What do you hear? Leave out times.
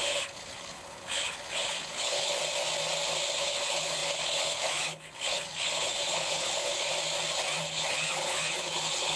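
Electric drill turning an engine's oil pump through a modified distributor shaft to prime the engine with oil before first start.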